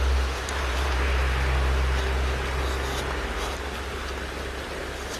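Low, steady car engine hum and road rumble that eases off about three seconds in.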